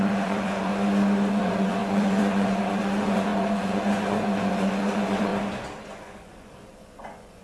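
Beko front-loading washing machine running with a steady hum and a rushing noise, which stop about five and a half seconds in. Two short clicks follow near the end.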